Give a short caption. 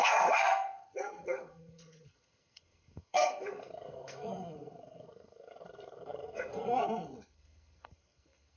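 Small white dog barking up at someone.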